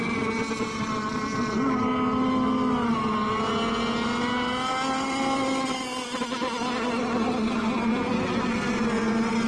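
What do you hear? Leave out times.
Engines of several radio-controlled racing boats running at full throttle, each a high whine whose pitch rises and falls as the boats race and turn.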